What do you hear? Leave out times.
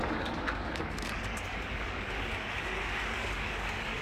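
Heavy rain pouring down in a steady hiss.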